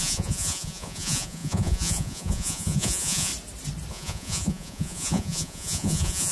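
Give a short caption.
Hand mixing and kneading a floury, shaggy bread dough in a stainless steel bowl: irregular rubbing and scraping strokes with soft low thumps.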